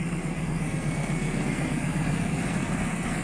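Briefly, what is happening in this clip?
Passenger train passing.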